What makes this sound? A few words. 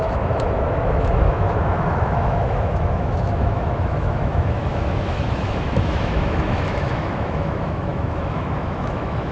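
jet engine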